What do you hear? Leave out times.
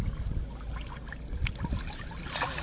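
Wind noise on the microphone.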